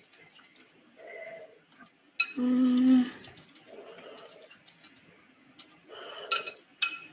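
Wire whisk stirring an egg mixture in a glass mixing bowl: faint scattered clicks and scrapes, with two bright ringing clinks of metal on glass near the end. A brief steady low hum stands out about three seconds in.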